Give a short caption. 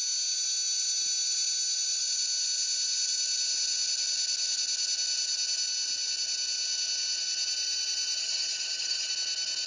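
xTool MetalFab handheld laser welder running a weld on stainless exhaust tubing: a steady high-pitched whine with a hiss.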